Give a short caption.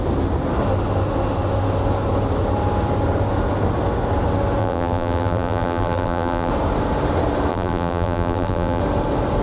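KSRTC deluxe air bus under way: the engine runs steadily with road noise, its pitch shifting up and down with engine speed.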